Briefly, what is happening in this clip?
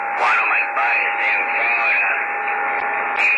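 A man's voice received over a CB radio on lower sideband, coming through the radio's speaker thin and narrow-band, with the top end cut off.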